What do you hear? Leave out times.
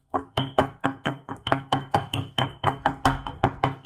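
Stone pestle pounding and mashing avocado in a stone mortar.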